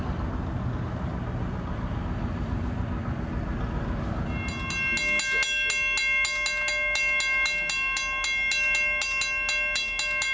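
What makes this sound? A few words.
train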